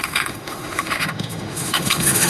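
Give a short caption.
Stunt scooter rolling on asphalt, with scattered sharp metal clacks and scrapes from the deck and bars.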